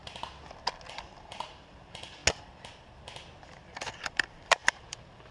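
Irregular crackling and snapping of twigs and dry leaves in woodland undergrowth, with two louder, sharper knocks, one about two and a half seconds in and one near the end.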